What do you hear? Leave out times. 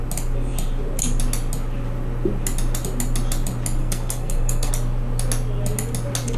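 Computer keyboard keys and mouse buttons clicking irregularly as the software is worked, over a steady low electrical hum.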